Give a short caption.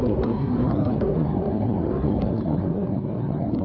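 Wind buffeting the microphone of a selfie-stick action camera during a tandem paraglider flight: a loud, steady, deep rush of air.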